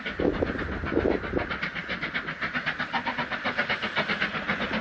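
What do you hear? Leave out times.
Steam locomotive hauling a passenger train, chuffing in a steady rhythm with hissing steam.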